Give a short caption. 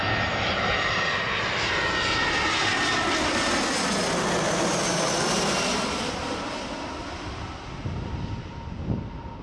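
Twin-engine Airbus A320-family jet airliner on final approach with its landing gear down, flying low overhead.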